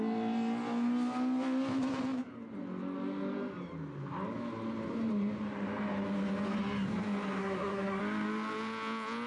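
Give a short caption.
Citroen Saxo rally car's engine revving hard, its pitch climbing and falling repeatedly with several sudden drops as the driver lifts off or shifts, while the car is thrown through tight turns with tyres squealing on the asphalt.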